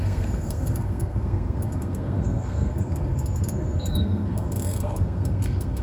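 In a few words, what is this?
water splash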